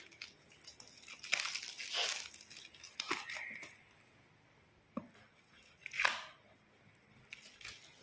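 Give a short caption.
Plastic shrink wrap on a cardboard box being snipped with scissors and torn and crinkled as it is pulled off, in a series of short rips and rustles.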